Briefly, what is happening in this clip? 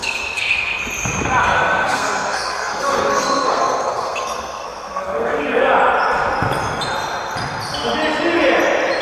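Indoor football players shouting to each other, their voices echoing in a large sports hall, with the ball thudding off feet and the hard floor.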